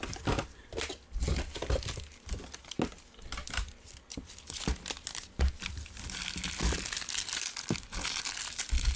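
Plastic packaging crinkling and tearing as trading cards are unwrapped and handled, with irregular sharp clicks and taps, the loudest a little past halfway.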